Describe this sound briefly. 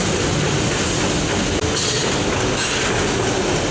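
Fengchi GW-1450BP fully automatic flute laminator running at production speed: a rapid, even clatter of sheets and machinery over a steady hum.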